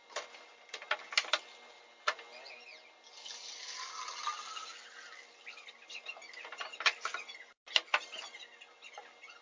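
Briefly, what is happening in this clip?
Plastic bottles and a plastic jug knocking and clicking as they are handled.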